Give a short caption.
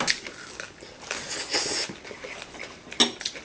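Chopsticks and cutlery clicking and scraping on plates at a meal, in scattered knocks, with bouts of chewing on crisp food now and then.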